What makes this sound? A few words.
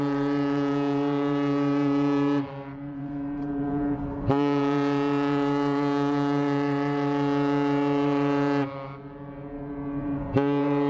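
ship horn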